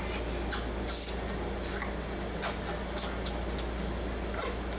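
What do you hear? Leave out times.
Close-up mouth sounds of eating fried chicken and licking the fingers.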